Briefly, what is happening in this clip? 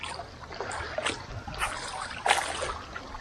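Small waves lapping and splashing against rocks at the water's edge, with a few sharp ticks and taps over it.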